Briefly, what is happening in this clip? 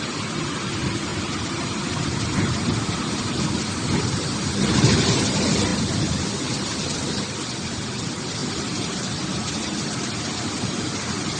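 Steady mechanical noise of an artificial rice extrusion production line running.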